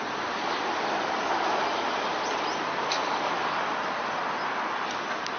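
Steady outdoor background rush, even and unbroken, with a few faint short high chirps over it.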